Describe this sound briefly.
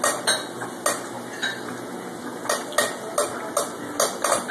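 A dog eating turkey from a bowl.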